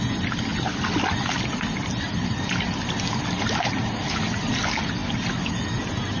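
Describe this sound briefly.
Water sloshing and splashing in shallow water, with a dozen or so sharp clicks and knocks scattered through it.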